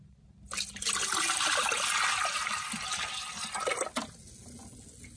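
Water poured from a plastic bucket into a porcelain RV toilet bowl (Microphor LF-220), splashing and swirling for about three seconds before tapering off, as the closed flapper is tested for a seal.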